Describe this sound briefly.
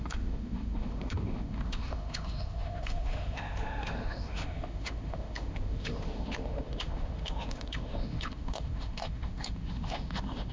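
Close-up chewing of grilled apple snail meat and raw yardlong bean.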